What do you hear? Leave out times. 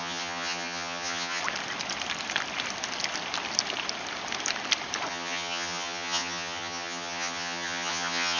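A flock of mallards dabbling in a shallow muddy puddle: many quick, faint clicks and slurps of bills sifting water and mud, with occasional quacks.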